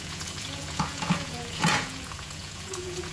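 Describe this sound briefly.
Mixed vegetables sizzling and frying in a frying pan as they are stirred with a spatula. A few sharp knocks of the spatula against the pan stand out over the steady hiss.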